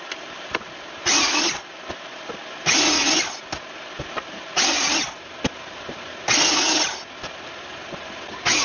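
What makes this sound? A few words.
miter saw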